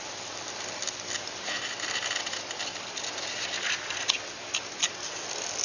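Masking tape being peeled off the painted plastic interior of a model car with metal tweezers: faint scratchy rustling about two to four seconds in, then a few light clicks.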